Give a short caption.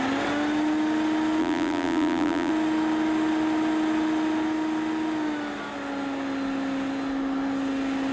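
A Hoover Turbopower 2 Autosense upright vacuum cleaner's motor switched on, starting with a sudden whine that settles into a steady run.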